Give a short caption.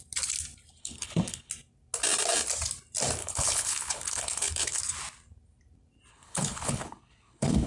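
Handling noise: irregular rustling and crinkling.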